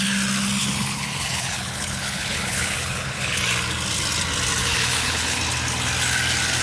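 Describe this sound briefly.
A vehicle engine running steadily.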